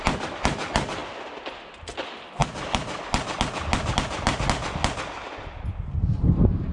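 Rapid handgun fire on a practical-shooting stage: four quick shots, a pause of about a second and a half, then a steady string of about nine more at roughly three a second, stopping about four and a half seconds in.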